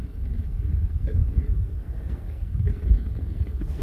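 Wind buffeting the microphone: a low, uneven rumble, with a few faint ticks through it.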